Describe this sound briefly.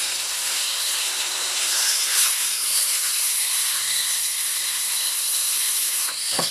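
Cordless circular saw starting with a whine and crosscutting a 2x4.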